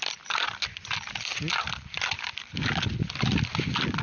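Footsteps through grass: a few irregular soft knocks with rustling, and a low rumble joining in from near three seconds in.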